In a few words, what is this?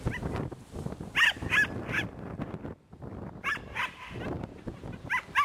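dog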